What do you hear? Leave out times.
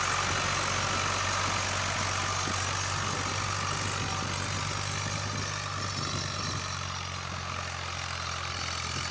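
Swaraj 735 tractor's three-cylinder diesel engine running steadily under load while it drags a cultivator through a flooded rice paddy for puddling.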